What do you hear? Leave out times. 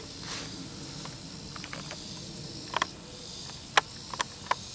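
Steady high-pitched outdoor hiss, of the kind insects or wind make.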